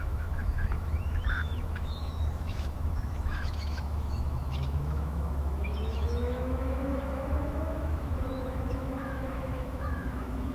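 American crows cawing, over a steady low rumble. In the second half a tone rises and then slowly falls.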